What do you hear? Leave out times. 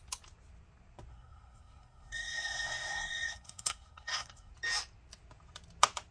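Scattered sharp clicks and taps of tools working on a laptop's keyboard plate.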